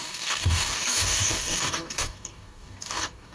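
Handling noise: rustling, with a dull knock about half a second in and a sharp click a second and a half later, as album cases are moved and put down close to the microphone.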